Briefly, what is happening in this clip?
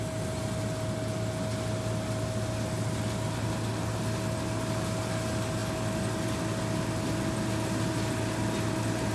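Allis-Chalmers 760 XTB cotton stripper running steadily as it strips cotton: a low engine drone with a steady whine from the machinery over it.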